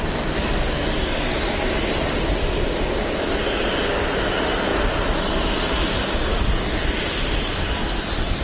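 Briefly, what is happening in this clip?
Jet airliner engines running: a steady rushing noise with a deep rumble underneath.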